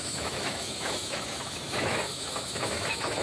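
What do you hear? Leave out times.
Small narrow-gauge steam locomotive hissing steadily as steam escapes.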